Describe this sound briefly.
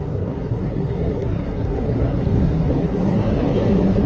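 Ocean surf breaking over rocks and washing up a sandy beach.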